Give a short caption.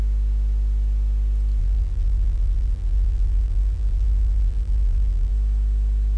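Steady electrical mains hum, a low buzz at about 50 Hz with its overtones, from the recording chain.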